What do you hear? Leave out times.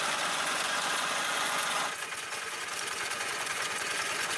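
The single-cylinder diesel engine of an old Kubota two-wheel hand tractor runs steadily under load as its cage wheels work through flooded rice-paddy mud.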